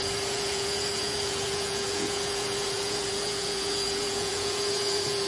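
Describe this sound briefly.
Wet and dry vacuum cleaner motor running steadily at high speed, a constant whine over rushing air.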